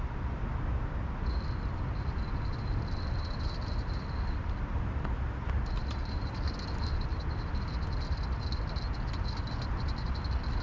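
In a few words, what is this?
road traffic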